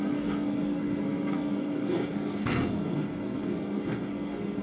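Hotpoint dishwasher door pushed shut with a single thud about two and a half seconds in, over a steady low hum.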